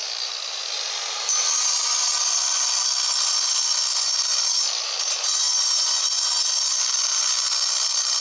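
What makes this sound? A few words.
angle grinder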